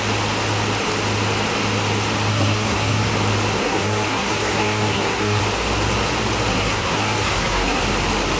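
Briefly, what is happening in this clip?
Steady rain sound, an even hiss with no breaks, with a low hum underneath that grows and fades in strength.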